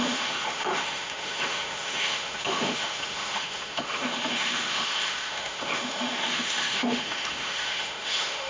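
Raw chicken pieces sizzling and frying in hot oil in a nonstick kadai while a spatula stirs them, with a few sharp knocks of the spatula against the pan, the loudest about a second in.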